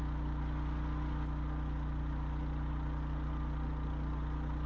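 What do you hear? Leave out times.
Small engine of a 3-inch portable water pump running steadily at an even pitch, pumping a well clean of rusty sludge from its bottom, with water gushing out of the discharge hose.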